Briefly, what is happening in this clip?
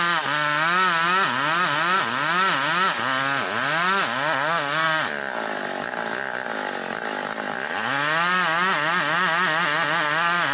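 Chinese-made copy of a Stihl 070 two-stroke chainsaw with a blunt chain ripping lengthwise along an ironwood (ulin) beam, its engine pitch wavering up and down under load.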